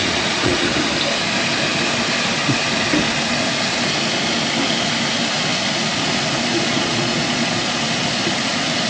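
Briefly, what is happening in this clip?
Kitchen faucet running steadily into a stainless-steel sink while the basin drains, flushing a drain line that was blocked with grease.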